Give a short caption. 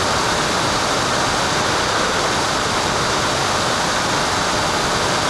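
Steady rush of wind noise over the onboard camera of an FPV Penguin foam RC airplane in flight.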